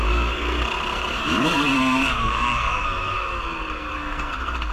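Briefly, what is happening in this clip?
Dirt bike engines running at low revs, the pitch rising and falling with blips of the throttle.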